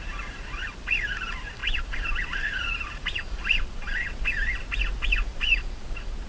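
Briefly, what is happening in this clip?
Birds calling.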